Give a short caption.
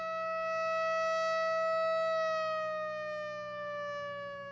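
Federal Signal Thunderbolt 1000 tower-mounted warning siren sounding its monthly test: one steady wailing tone that swells and fades as the rotating horn sweeps around.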